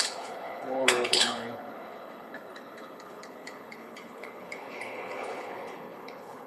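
Glass clinks and a short squeak about a second in, then red wine pouring from a bottle into a glass jug of cut fruit: a soft gurgling pour that swells about five seconds in.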